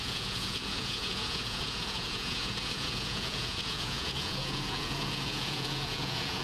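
Diesel engine of a tracked rice combine harvester running steadily close by, its low note shifting slightly about four seconds in.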